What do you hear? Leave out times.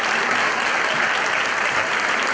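A large seated audience applauding steadily, beginning all at once and holding an even level.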